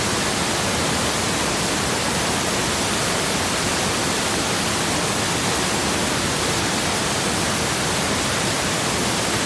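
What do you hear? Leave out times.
Small waterfall pouring over boulders into a rocky pool: a steady, unbroken rush of falling and splashing water.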